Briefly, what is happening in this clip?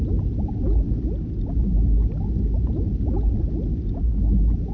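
Steady low bubbling and gurgling of water, dense with small pops and unchanging throughout.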